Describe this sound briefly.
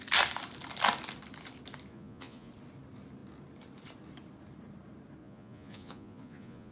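Light rustles and clicks of trading cards being handled.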